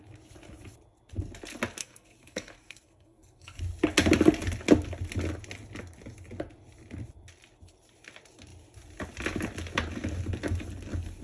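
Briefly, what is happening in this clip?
Hands crushing chunks of a pressed Comet cleanser slab in loose Comet powder.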